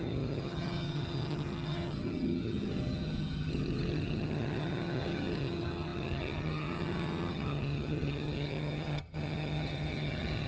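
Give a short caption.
Small dirt-bike-style motorcycle engine heard from on board, repeatedly revving up as it accelerates and dropping in pitch as it slows.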